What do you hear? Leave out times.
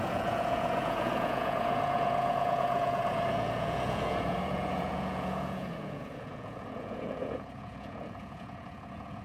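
1998 John Deere 7405 farm tractor's diesel engine running as it drives away, with a steady whine over the engine note.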